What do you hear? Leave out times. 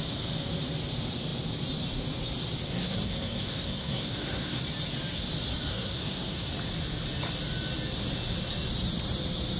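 Steady outdoor background noise.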